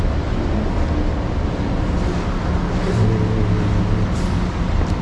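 Steady low rumble and hum of a berthed ferry's onboard machinery and ventilation, heard inside the passenger deck. One hum rises for about a second, around three seconds in.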